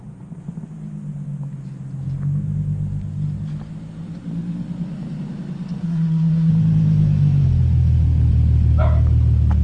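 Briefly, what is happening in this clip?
Car engine running, its pitch rising and falling.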